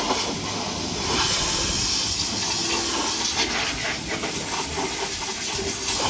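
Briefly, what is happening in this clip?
High-pressure washer lance spraying water onto a truck crane's tyre and steel bodywork: a steady hiss of spray that eases off for a moment a couple of times.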